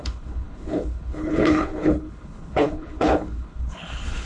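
Gearbox parts and tools being handled and set down on a workbench: several short knocks and clinks, one a little longer about two seconds in.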